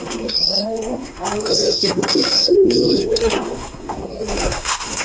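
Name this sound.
pigeon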